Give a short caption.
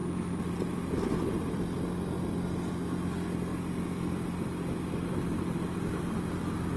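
Honda Dio scooter engine running at a steady pitch while riding, heard from the scooter itself over road and wind noise.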